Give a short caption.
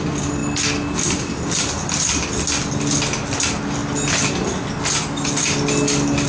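Rifle spun overhead in one hand.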